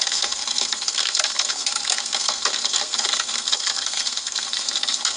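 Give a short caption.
Steady rain on a window pane: a dense, fast ticking of drops over an even hiss, with little low end.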